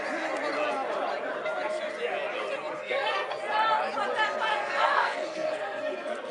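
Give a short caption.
Onlookers chattering: several people talking at once, indistinct, with a steady hum underneath.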